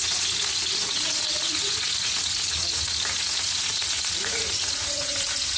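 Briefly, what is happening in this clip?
Sardines (buthai) shallow-frying in hot oil in a pan, giving a steady sizzle, while a plastic slotted spatula scrapes under and turns them.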